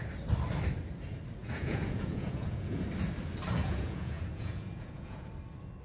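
Freight train of covered hopper cars rolling slowly past, a steady low rumble with a few wheel clacks over the rail joints. It fades gradually near the end.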